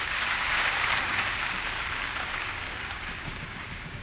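Applause that swells over the first second and then slowly dies away.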